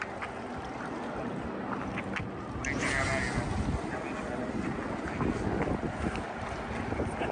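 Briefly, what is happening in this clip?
A heavy surf rod is cast with a conventional reel in the wind.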